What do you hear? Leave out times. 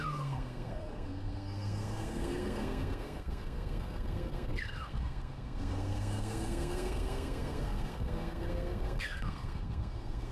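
Mitsubishi 3000GT VR4's built twin-turbo 6G72 V6 with straight-pipe exhaust accelerating hard through the gears, its pitch rising in each gear. At each of three shifts the blow-off valve vents with a whistle that drops sharply in pitch.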